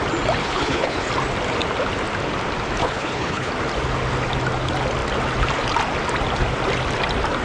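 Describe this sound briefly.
River water running steadily over its bed, an even rushing noise.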